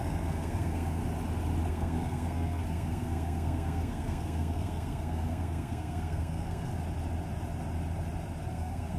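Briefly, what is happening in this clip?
Tractor-mounted combine harvester on a John Deere tractor running steadily while it harvests paddy, a loud steady engine hum under the rattle of the machinery.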